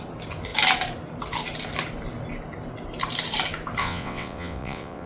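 A dog chewing a hard dried treat: a few irregular, faint crunches as its teeth break into it.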